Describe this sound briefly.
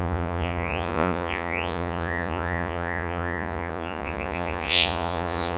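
Outdoor ambience: birds chirping in short falling calls, insects trilling in a high pulsing drone, over a steady background hiss.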